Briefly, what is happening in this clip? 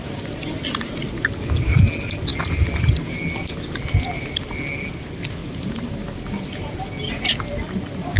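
Two baby macaques biting and chewing a piece of fruit held out to them by hand: faint, irregular wet clicks and smacks of eating.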